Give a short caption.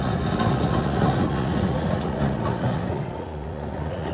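Bobcat 883 skid-steer loader's diesel engine running as the machine drives and turns.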